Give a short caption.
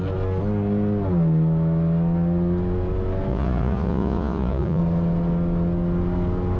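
Straight-piped turbocharged Hyundai Genesis Coupe's engine and exhaust accelerating hard.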